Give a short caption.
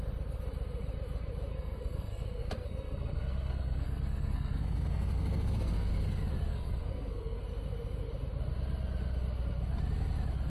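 Harley-Davidson Milwaukee-Eight V-twin engine running at low speed, heard from the rider's seat.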